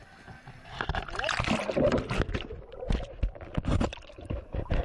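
River water splashing and sloshing around a camera as it is dipped in and out of the water. The sound starts about a second in, choppy with sharp splashes and gurgles.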